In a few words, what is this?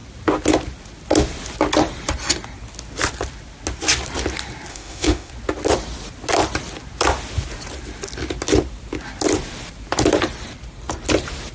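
slime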